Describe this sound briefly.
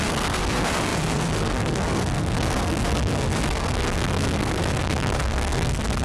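Harley-Davidson Sportster Iron 883's air-cooled V-twin running at road speed, with heavy wind noise on the microphone.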